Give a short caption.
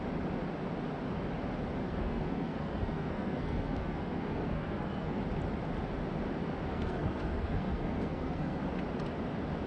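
Steady rushing of water pouring down a concrete dam spillway into fast water below.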